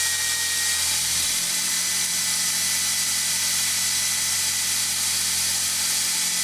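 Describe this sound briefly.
Electric rotary power tool running a small abrasive wheel at high speed, a steady whine with hiss as a thin steel knife part is held against the wheel and ground.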